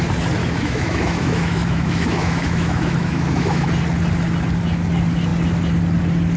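A steady low engine drone, with wind on the microphone and small waves lapping at the shore.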